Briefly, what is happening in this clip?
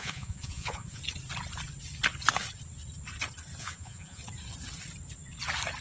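Hands groping and sloshing through shallow muddy water and wet mud in a flooded dug hole, with scattered small splashes and squelches over a steady low rumble.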